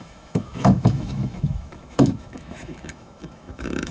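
A hand roller and fingers working foil-backed butyl sound-deadening mat down onto a truck's sheet-metal floor: scattered light clicks and knocks, two sharper knocks about half a second in and about two seconds in, and a soft rustle of the foil near the end.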